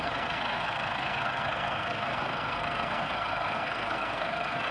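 Massey Ferguson 375 tractor's four-cylinder diesel engine running steadily under a heavy load, pulling a loaded sugarcane trolley while the tractor slips.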